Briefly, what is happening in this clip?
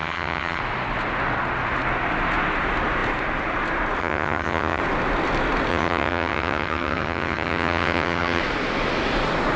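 Twin jet engines of an Airbus A330-300 airliner at takeoff thrust during the takeoff roll.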